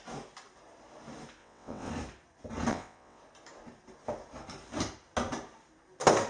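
Mineral wool insulation being handled and pressed between wooden floor joists: irregular rustling and scrunching with short knocks and scrapes on the boards, the loudest a sharp knock near the end.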